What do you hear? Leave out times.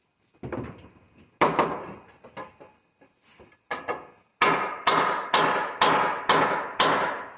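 Pneumatic nail gun firing nails into a wooden door frame: a string of sharp shots, each ringing briefly through the frame.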